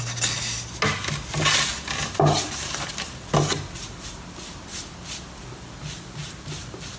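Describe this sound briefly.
Paintbrush work on a thin plywood sign board.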